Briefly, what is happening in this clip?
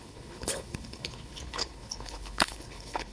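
Close-miked mouth sounds of eating: chewing a forkful of dry casserole.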